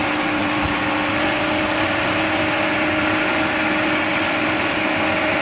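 Pentair IntelliFlo variable-speed pool pump running steadily at about 3,000 RPM, a constant motor hum with a steady whine over the rush of the pump.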